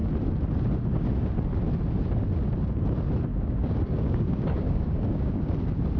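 Steady, loud wind buffeting on a GoPro's microphone as the car drives along, a dense low rumble with no engine tone standing out.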